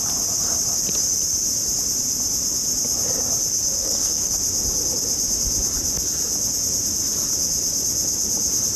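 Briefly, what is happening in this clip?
Steady, high-pitched chorus of insects shrilling without a break, with faint knocks and handling noises underneath.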